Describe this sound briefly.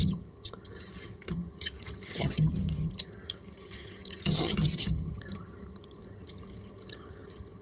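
Food being handled on a cutting board: a plastic bag crinkling and a spoon scraping filling onto a flour tortilla.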